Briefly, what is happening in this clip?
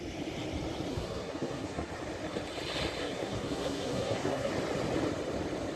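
Ocean surf: a long-period swell wave breaking on a sandy beach.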